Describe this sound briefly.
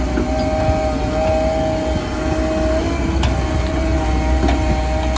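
Komatsu PC138US excavator working: its diesel engine and hydraulics run with a steady whine while the bucket digs, with about six sharp clanks of the bucket and stones.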